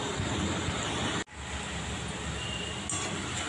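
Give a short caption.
Sago pakodis sizzling as they deep-fry in hot oil in a metal kadai. A wire skimmer clinks and scrapes against the pan now and then as the pakodis are turned and gathered.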